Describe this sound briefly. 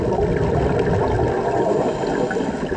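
Underwater ambience picked up by a submerged camera.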